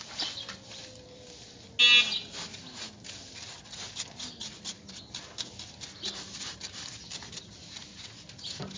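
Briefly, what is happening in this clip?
Paintbrush bristles scrubbing soapy wet engine-bay parts, the brake booster and brake fluid reservoir: a run of short, uneven scratching strokes.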